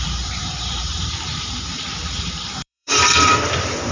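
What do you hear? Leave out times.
Peas and chopped tomato frying in oil in an aluminium pot, sizzling, as a metal spoon stirs and scrapes the pot with repeated clinks and brief ringing.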